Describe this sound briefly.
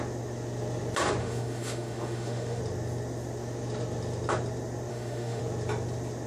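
Chef's knife cutting stacked carrot slices into julienne on a cutting board.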